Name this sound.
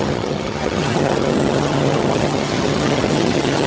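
waves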